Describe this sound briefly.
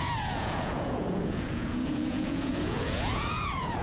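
Brushless motors and propellers of a 6S freestyle FPV quadcopter whining over a steady rush of air.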